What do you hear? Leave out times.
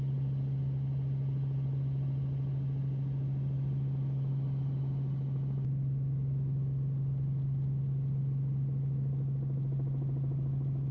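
A steady, loud, unchanging motor hum of the rotorcraft filming from overhead, with one strong low tone and fainter overtones.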